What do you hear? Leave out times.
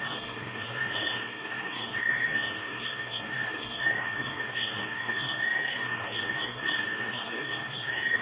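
Night-time tropical jungle chorus of insects.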